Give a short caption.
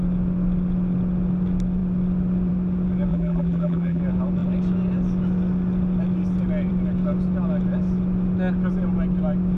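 Citroën DS3's 1.6-litre four-cylinder petrol engine pulling steadily at track speed, heard from inside the cabin over road and wind noise.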